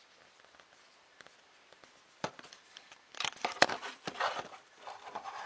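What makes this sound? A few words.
handling noise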